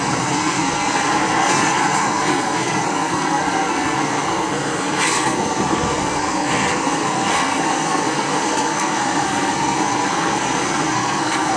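Portable butane cartridge gas torch burning with a steady hiss as it heats a steel chainsaw recoil-starter spring. A couple of short metal clicks come from the spring being handled, about four and a half seconds in and near the end.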